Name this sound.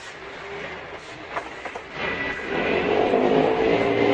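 vehicle engine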